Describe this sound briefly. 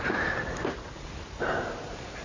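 A few faint clicks and soft rustles of handling noise.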